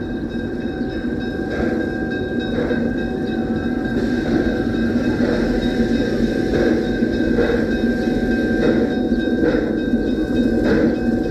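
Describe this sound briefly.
Small replica steam locomotive with its passenger train approaching slowly, its running growing louder as it nears.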